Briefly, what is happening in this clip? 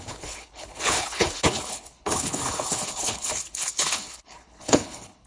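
Rummaging in a kitchen cabinet: bumps and knocks of items on a turning shelf and the rustle and knock of a cardboard microwave-popcorn box being handled.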